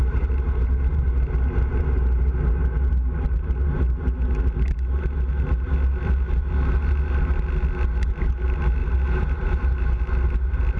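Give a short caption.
Wind rushing and buffeting over the microphone of a handlebar-mounted camera on a bicycle descending at speed, a loud steady low rumble, with the hum of tyres rolling on asphalt beneath it.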